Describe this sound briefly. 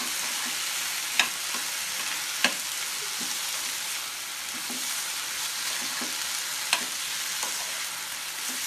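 Chopped tomatoes and sliced onions sizzling in oil in a frying pan, stirred with a metal spatula: a steady frying hiss.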